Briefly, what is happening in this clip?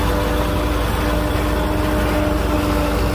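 IMT 558 diesel tractor running under load, driving a SIP SK 80 forage harvester that chops drought-dried maize and blows it into a trailer: a steady engine drone with the harvester's hum and the rushing hiss of chopped corn.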